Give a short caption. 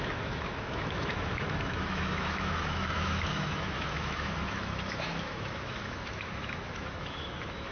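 Puppies lapping and slurping milk from feeding bowls, a run of small wet clicks, over a low rumble of wind on the microphone.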